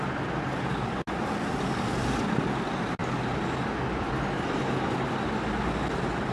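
Steady background noise: an even hiss with a faint low rumble underneath. It cuts out for an instant about a second in and again about three seconds in.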